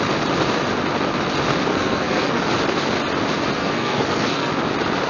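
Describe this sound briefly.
Motorcycle cruising steadily at highway speed: an even engine drone under a constant rush of wind and road noise.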